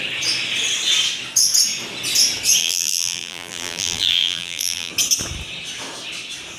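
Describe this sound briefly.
Many lovebirds in a breeding colony chirping and chattering without a break, a dense mix of shrill, high chirps and squeaks.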